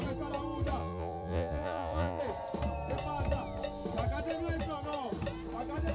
Cra., Cali, Valle del Cauca, Colombia - Puerto Resistencia
Expresión artística durante el paro cívico de 2019 en el sector de Puerto Rellena. Raperos y cantantes pidiendo mejores condiciones de vida.
29 November 2019, 11:16